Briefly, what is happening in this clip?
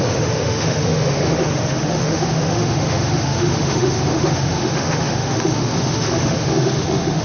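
Truck-mounted asphalt spreader at work: the Volvo truck's diesel engine and the spreader's conveyor running steadily, with a rushing hiss as asphalt pours off the conveyor into the spreading box.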